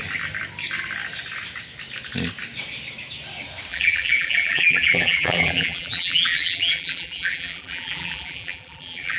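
Small birds chirping and twittering in quick runs of high notes, busiest and loudest in the middle, with a few soft low thuds.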